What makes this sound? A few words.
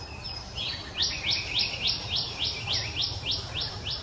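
animal call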